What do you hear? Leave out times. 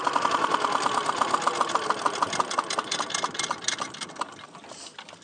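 A ferry boat's small diesel engine running, just after being started, with a fast, even chugging beat.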